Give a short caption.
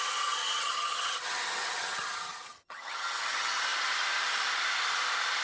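Belt sander running as wooden knife-handle pieces are pressed against the belt.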